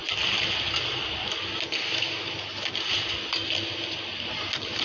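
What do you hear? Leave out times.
Badminton rally.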